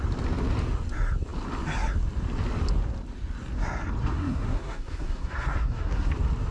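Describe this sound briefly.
Mountain bike riding fast down an enduro stage in a bike park: a steady loud rumble of wind and rolling tyres, broken by frequent knocks and rattles as the bike runs over roots and rocks.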